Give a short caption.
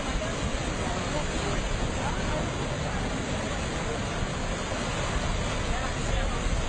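Ocean surf breaking into a rock-walled pool and white water pouring over the rock ledges, a steady loud rushing. Wind rumbles on the microphone throughout.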